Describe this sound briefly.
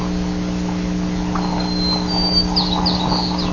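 Steady electrical hum on a nest camera's sound feed.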